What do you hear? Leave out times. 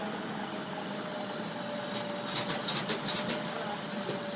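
Vintage Duvant diesel engine running just after being started.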